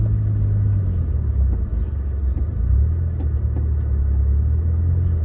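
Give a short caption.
Suzuki Jimny JB23's small three-cylinder turbo engine running at low speed off-road.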